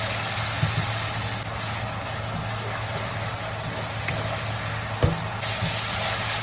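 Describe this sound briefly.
Onion and spice masala sizzling in a nonstick wok as a spatula stirs and scrapes it, knocking against the pan a few times.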